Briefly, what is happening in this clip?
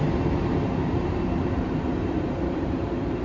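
A train running past on the line and moving away, its rumble slowly fading.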